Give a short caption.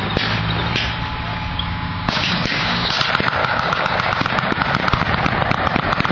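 Near-continuous blank gunfire from a battle reenactment: rapid machine-gun bursts and scattered rifle shots, with vehicle engines running beneath.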